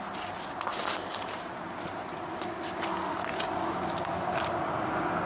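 Scattered footsteps and handling clicks on a gravelly paved lot over steady outdoor background noise, with a handful of short sharp clicks spread through the second half.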